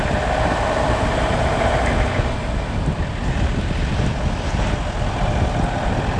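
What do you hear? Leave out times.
A motorcycle being ridden at road speed: heavy wind buffeting on the microphone over a steady engine and road rumble.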